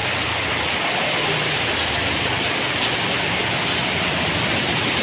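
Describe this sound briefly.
A stream of rainwater pouring from a spout and splashing into a puddle on wet ground: a steady rushing, splashing hiss.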